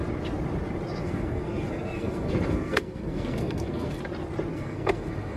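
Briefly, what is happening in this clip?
A homemade tall bike built on a mountain-bike frame rolling along a tarmac road: a steady rumble of tyre and wind noise with a low hum, and a few sharp clicks and rattles from the bike.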